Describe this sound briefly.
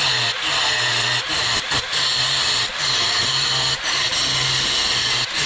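Angle grinder with a thin cutting disc cutting notches into the steel of an old axe head.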